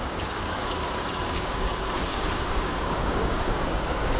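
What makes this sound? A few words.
wind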